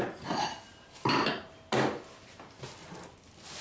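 Objects being set down and shifted on a workbench: a series of knocks and clatters, the loudest a little over a second in and again at about two seconds. Near the end comes a soft rustle of plastic sheeting being handled.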